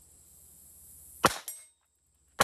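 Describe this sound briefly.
Ruger Mark IV 22/45 .22 pistol firing.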